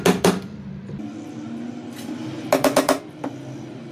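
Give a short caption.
Claw hammer tapping a small punch tool held against denim pieces on a cutting mat.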